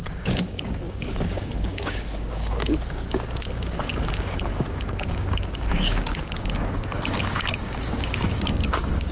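Steady low rumble of a ferry boat's engine as it comes alongside a concrete breakwater, with scattered short clicks and knocks over it.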